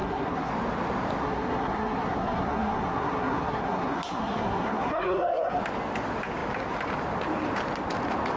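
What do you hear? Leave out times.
Players' voices calling out across a baseball field over a steady background din.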